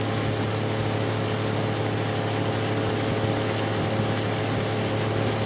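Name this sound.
boat motor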